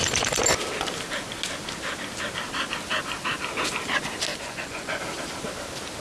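A dog panting: faint, quick, even breaths at about four a second, open-mouthed to cool off in the heat. A brief rustle of movement comes at the very start.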